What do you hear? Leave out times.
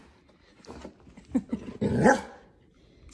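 Bernese mountain dog barking several times, its calls bending up and down in pitch.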